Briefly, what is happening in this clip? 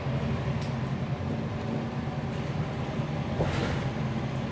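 NABI 416.15 transit bus running under way, heard from on board.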